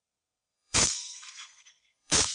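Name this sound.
rifle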